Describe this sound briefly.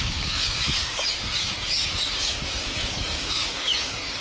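A large flock of rose-ringed parakeets screeching continuously, many sharp calls overlapping into a dense unbroken din, with a low rumble underneath.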